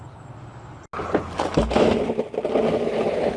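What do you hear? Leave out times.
Gravel poured from a plastic five-gallon bucket into a plastic barrel.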